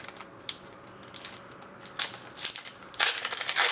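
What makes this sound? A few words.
foil wrapper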